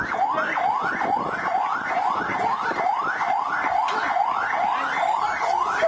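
A siren sounding in quick rising sweeps, about three a second, each climbing in pitch and then dropping back sharply.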